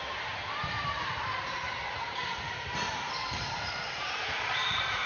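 Volleyball rally on a hardwood gym court: sneakers squeaking, a few sharp slaps of the ball, with echoing background hubbub from the hall.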